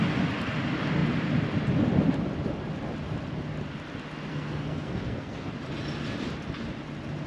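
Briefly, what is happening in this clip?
Street noise.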